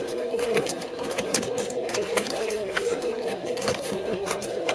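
Stiff paperboard puzzle pieces of a 3D jet model being handled and worked apart by hand: a run of small crackles and light clicks, with a steady hum underneath.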